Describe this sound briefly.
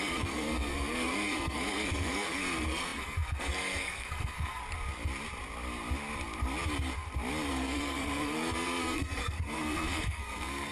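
Off-road motorcycle engine revving up and down under load as the bike climbs a rough trail, its pitch rising and falling continually. Wind noise on the microphone and frequent sharp knocks run along with it.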